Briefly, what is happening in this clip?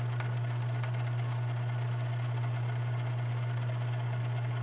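Jet BD-1340-R metal lathe running steadily at slow speed with a strong low hum, its high-speed-steel tool facing the side of a square 4140 steel block in a four-jaw chuck. The corners of the block make this a choppy, interrupted cut.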